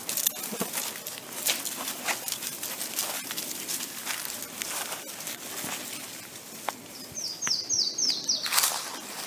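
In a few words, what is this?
footsteps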